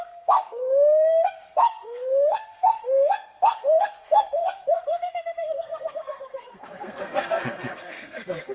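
A man imitating an animal call with his voice: a run of rising whooping calls that get shorter and quicker, followed by a group of people laughing near the end.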